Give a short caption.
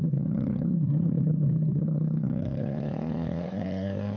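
Yamaha VMAX 1700's V4 engine running under way, its pitch climbing and dropping back again and again as the rider accelerates, shifts and eases off.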